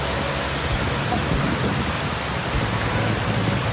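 Steady wash of sea surf on a beach, with wind on the microphone.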